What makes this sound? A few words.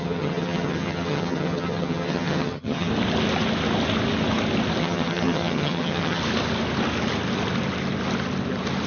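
boat engine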